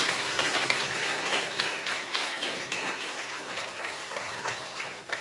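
Audience applauding: a room full of people clapping, loudest at first and dying away gradually toward the end.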